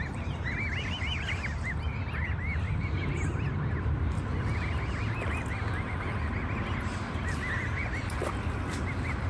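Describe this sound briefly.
A flock of birds calling over and over in short, repeated calls as they crowd in to be fed grain, over a low steady rumble.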